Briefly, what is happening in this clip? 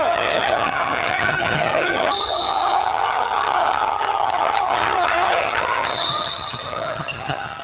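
Basketball game in a gym: the ball dribbling on a hardwood court and sneakers squeaking, under a steady hubbub of voices from players and spectators.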